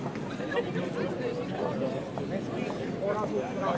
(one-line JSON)
{"title": "Česká, Brno-Brno-střed, Česko - Walk Through a Crowd Of Protesters, Freedom Square (Náměstí Svobody)", "date": "2015-10-28 14:00:00", "description": "Recorded on Zoom H4n, 28.10. 2015.", "latitude": "49.20", "longitude": "16.61", "altitude": "226", "timezone": "Europe/Prague"}